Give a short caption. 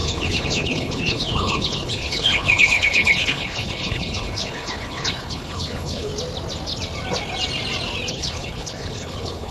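Birds calling outdoors: many short high chirps throughout.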